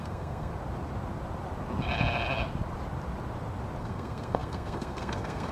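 A sheep bleats once, a short call about two seconds in, over a steady low rumble; a few faint clicks follow near the end.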